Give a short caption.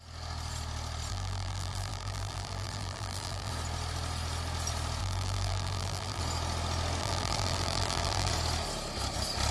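Fiat 480 tractor's three-cylinder diesel engine running steadily while pulling a cultivator through the soil.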